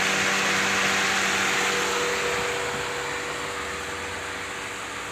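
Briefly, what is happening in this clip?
Chevrolet Chevy's electric radiator cooling fan running, a steady rush of air over the hum of the idling engine.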